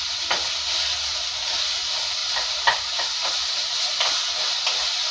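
Food sizzling steadily as it fries in a deep frying pan, with a few faint ticks and pops.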